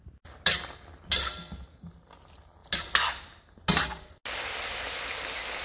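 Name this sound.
frying meat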